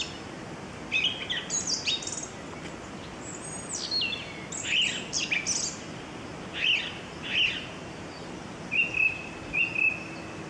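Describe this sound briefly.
Small songbirds calling: repeated short, high chirps and brief trills, with short pauses between them.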